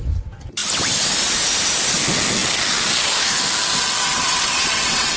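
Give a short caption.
Angle grinder with a thin cutting wheel cutting through a steel Ford Ranger frame rail: a steady, harsh hiss of the wheel biting into the metal.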